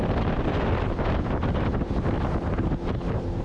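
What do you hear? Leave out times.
Boat outboard motor running steadily underway, a constant engine hum under heavy wind buffeting the microphone.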